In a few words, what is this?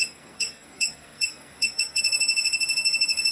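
leak detector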